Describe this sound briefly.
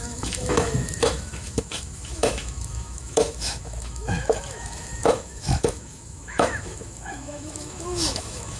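A wood fire crackling under python pieces on a grill, with a bird calling over and over in the background.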